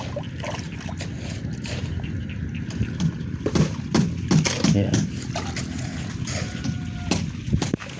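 Steady outdoor background noise with scattered knocks and wet splashing from work in a muddy, water-filled foundation trench.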